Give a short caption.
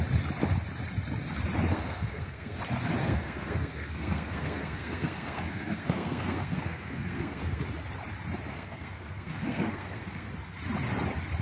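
Wind gusting over the microphone, with small wavelets lapping at a sandy river shore; the noise swells and eases in gusts.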